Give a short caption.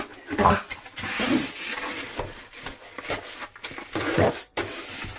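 Small hand brush sweeping sawdust off a cabinet's base into a bowl: repeated short, scratchy brushing strokes.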